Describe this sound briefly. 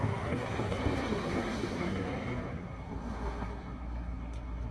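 CAF Urbos 3 light rail tram moving past close by.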